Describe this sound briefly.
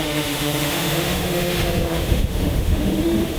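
DJI Inspire quadcopter hovering, its propellers' whine sliding down and up in pitch as the motors correct against gusts, over wind buffeting the microphone.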